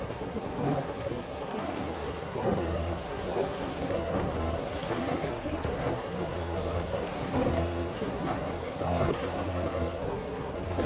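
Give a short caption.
Outboard-powered boat running through choppy waves: a steady low engine drone under the rush of water.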